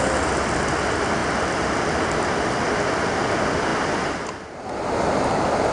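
Steady rushing of a river, dipping briefly about four and a half seconds in, with a short hummed 'mm' of delight at the start.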